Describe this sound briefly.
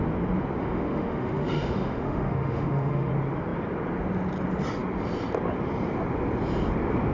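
Wind rumbling on a chest-mounted camera's microphone over the wash of the sea on a beach, with a few short clicks and knocks.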